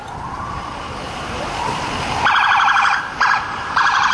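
Police car sirens: a wail rising and falling, then two loud blasts of a harsh, rapidly pulsing siren tone, one about two and a half seconds in and one near the end.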